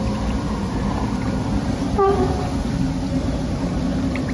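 A short horn toot, about half a second long and falling slightly in pitch, about halfway through, over a steady low rumble and wind noise.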